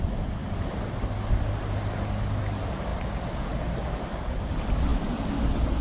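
Steady rush of flowing river water, with some wind on the microphone.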